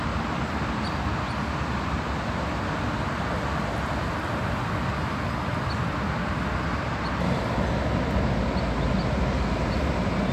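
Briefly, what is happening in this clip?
Steady background noise of distant traffic at the waterside at night.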